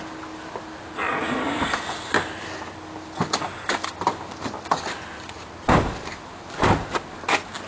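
A car door being opened, with clicks and handling rattles, then two loud thumps about a second apart, car doors slamming shut.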